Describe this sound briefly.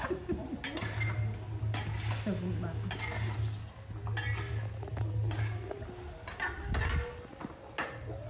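A metal spatula scraping and clinking against a stainless steel wok as vegetables are stir-fried, with sizzling from the hot pan under the strokes.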